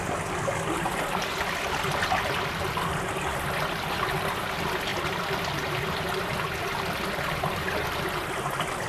moitzfeld, haus hardt. small stream
a small stream in a small valley by a forrest in the wintertime
soundmap nrw - topographic field recordings and social ambiences